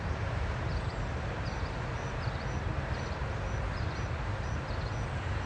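Outdoor forest ambience: a steady low rumble under a faint high chirp that repeats about once every three-quarters of a second.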